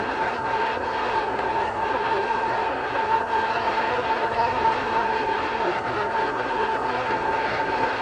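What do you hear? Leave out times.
16mm film projector running steadily: a continuous mechanical whirr with a steady whine through it.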